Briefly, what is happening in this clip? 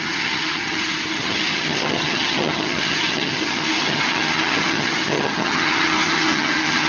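John Deere 6250R tractor's six-cylinder diesel running steadily under load, pulling a Case IH LB436 HD large square baler that is picking up and baling straw.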